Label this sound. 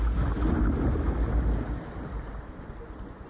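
waves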